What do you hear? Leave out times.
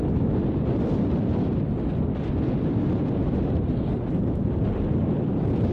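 Steady wind noise buffeting the camera microphone on a moving chairlift, a dull, even rush with no clear rhythm.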